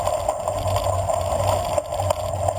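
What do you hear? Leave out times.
Steady wind rush over a handlebar-mounted camera and tyres rumbling on gravel as a bicycle coasts downhill on a dirt road, with a few brief knocks from bumps.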